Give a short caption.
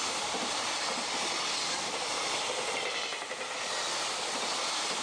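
Electric freight train led by a JR Freight EF210 locomotive passing at speed. It grows louder as it approaches with a steady whine.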